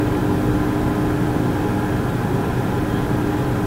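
Steady low hum and hiss of room tone, with a faint steady tone that cuts off shortly before the end.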